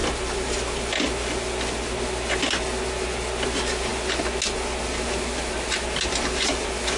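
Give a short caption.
Scattered small metallic clicks and taps from the metal levers and clips under an Admiral suitcase record player's changer mechanism being worked by hand, over a steady low hum.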